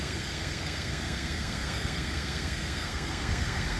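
Steady low rumble of outdoor background noise, with no distinct knocks, tones or voices.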